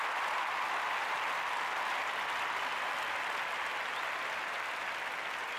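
Applause from a crowd, steady and slowly fading.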